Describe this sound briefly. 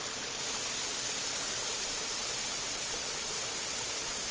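Water rushing steadily over rocks in a small creek fed by a wet-weather waterfall, a constant even hiss with no breaks.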